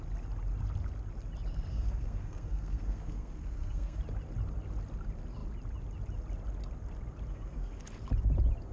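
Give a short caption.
Kayak being paddled on calm water: uneven swishing and dripping of water around the paddle and hull.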